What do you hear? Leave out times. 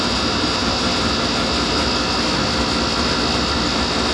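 Steady low hum and hiss of room tone, with faint constant tones running through it and no distinct event.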